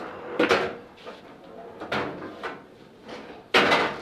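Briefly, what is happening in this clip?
Foosball table clattering: a series of sharp knocks and rattles as the rods are moved and the figures and ball strike the table.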